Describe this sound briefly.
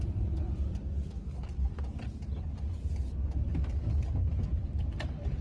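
Low, steady rumble of a Suzuki car's engine and road noise, heard from inside the cabin while driving, with a few faint clicks.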